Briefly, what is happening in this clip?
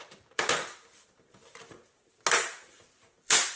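Plastic rear cover of a Dell U3415W monitor being pressed back onto its frame, its retaining clips snapping into place one after another.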